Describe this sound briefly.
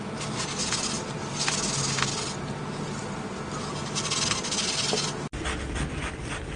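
Steel wool scrubbing the outside of an aluminium bottle to polish it: a harsh hissing scrape in long strokes with short pauses.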